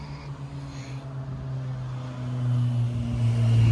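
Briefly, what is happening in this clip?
Cars driving past on the road, with tyre noise.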